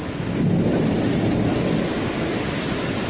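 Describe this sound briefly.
Rolling thunder from a passing thunderstorm.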